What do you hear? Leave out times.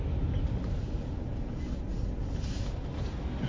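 Car driving in traffic, heard from inside the cabin.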